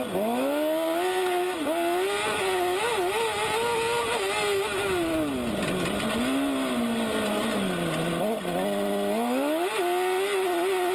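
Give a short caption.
Kart cross buggy's engine heard from on board under racing load, revs high most of the time and dropping sharply several times before climbing back as it comes off the throttle and accelerates again.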